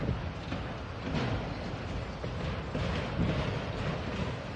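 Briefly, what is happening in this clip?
Freight train of autorack cars rolling slowly past on the rails: a steady rumble of wheels with faint irregular knocks, and wind buffeting the microphone.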